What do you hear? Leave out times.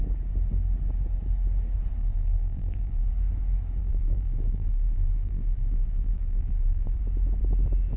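Wind buffeting the microphone: a steady low rumble with irregular gusts.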